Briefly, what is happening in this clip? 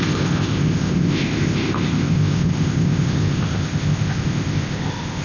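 Outdoor ambience: a steady low rumble with a thin, steady high-pitched insect drone over it, and a few faint ticks and rustles.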